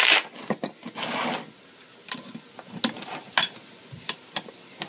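Pliers working on a steel Bridger T3 dog-proof raccoon trap as its trigger is taken loose. A short clatter comes at the start, then scattered light metal clicks and ticks.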